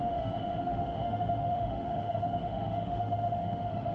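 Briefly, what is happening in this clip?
Qingdao Metro Line 2 train running between stations, heard from inside the carriage: a steady rumble with a whine that rises slightly in pitch as it goes.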